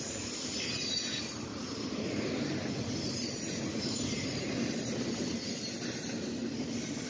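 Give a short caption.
Intermodal freight train of trailer-carrying flatcars rolling past close by: a steady rumble and clatter of wheels on the rails, with short high-pitched wheel squeals coming and going.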